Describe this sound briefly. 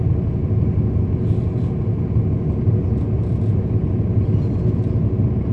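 Cummins ISL9 diesel engine of a 2010 NABI 40-SFW transit bus running steadily, a constant low drone heard from aboard the bus.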